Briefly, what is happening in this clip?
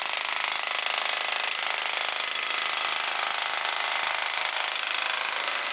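Bosch GSH 11 VC electric demolition hammer chiselling out brick and mortar. It hammers continuously with a few brief pauses.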